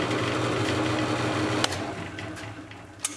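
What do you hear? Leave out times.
Drill press running steadily as it bores out mortise waste in a sapele leg.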